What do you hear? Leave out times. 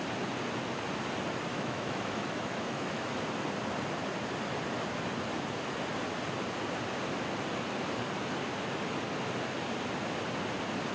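Floodwater rushing through a grade 4 whitewater rapid on a river in very high water: a loud, steady roar of churning water.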